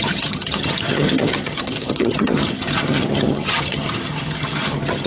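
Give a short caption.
A collapsible crab pot is hauled from the water and lifted into a small boat: water splashing and dripping off the mesh, with scattered knocks and clatter of the pot's frame against the boat. Wind buffets the microphone.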